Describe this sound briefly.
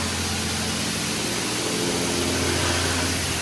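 High-pressure water jets of a PDQ LaserWash 4000 touchless car wash spraying over a car: a steady hiss of spray on the bodywork over a steady low hum.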